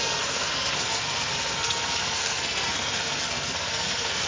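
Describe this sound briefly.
A 20 hp mini tractor's engine running steadily under load as it drives a rear-mounted rotary tiller through the soil.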